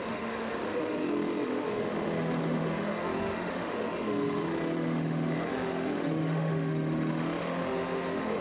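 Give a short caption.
A c.1929 Hoover Model 575 upright vacuum cleaner.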